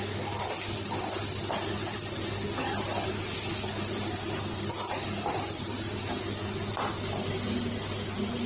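Egg and tomato-onion masala sizzling in a non-stick kadai while a spatula stirs through it. Short scrapes and taps of the spatula against the pan come every second or two, the sharpest about two-thirds of the way through.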